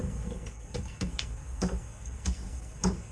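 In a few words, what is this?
primer bulb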